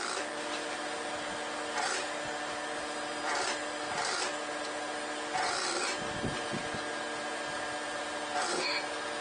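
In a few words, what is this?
sewing machine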